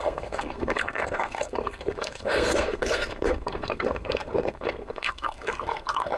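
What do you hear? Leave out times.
Close-miked wet eating sounds as spoonfuls of seblak, instant noodles in a thick spicy sauce, are taken from a wooden spoon: slurps and chewing with many small wet mouth clicks.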